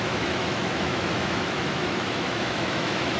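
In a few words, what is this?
wind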